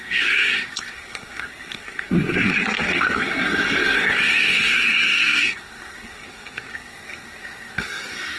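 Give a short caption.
Scuba regulator breathing heard faintly underwater: a few separate breaths, each a hiss or a gurgle of exhaled bubbles.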